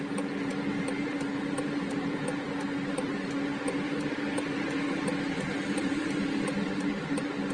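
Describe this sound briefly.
Tofaş Doğan SLX engine idling steadily while the car stands still, heard from inside the cabin.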